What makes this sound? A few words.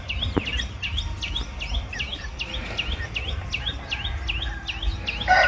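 rooster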